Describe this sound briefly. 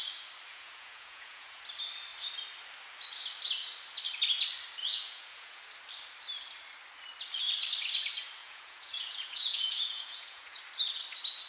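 Small songbirds chirping and twittering almost without pause, many short high calls overlapping one another.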